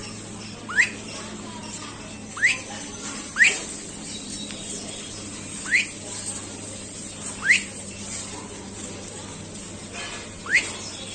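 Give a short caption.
Duckling peeping.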